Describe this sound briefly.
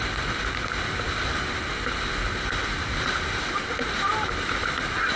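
Steady rush of water and wind past an inflatable banana boat being towed at speed, with scattered sharp splashes and knocks.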